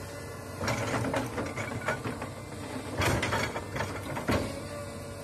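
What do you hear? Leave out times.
Komatsu crawler excavator's diesel engine running steadily under load with a steady whine.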